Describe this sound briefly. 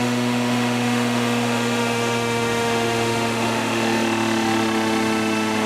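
Pickup truck's 4.3-liter V6 running at a steady low speed.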